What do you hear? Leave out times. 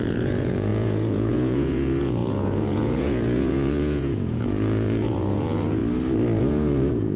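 Sport quad's single-cylinder four-stroke engine being ridden hard, its pitch rising and falling over and over with throttle and gear changes.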